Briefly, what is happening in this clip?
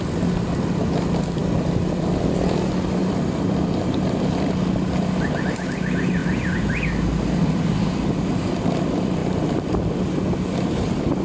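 A motor vehicle engine running steadily, with a constant low hum, over road and wind noise.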